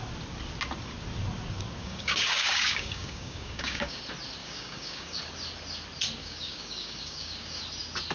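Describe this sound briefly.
Hands sloshing pieces of salted fish in a basin of water.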